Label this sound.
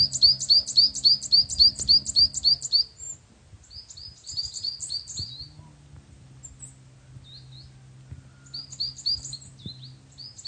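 bird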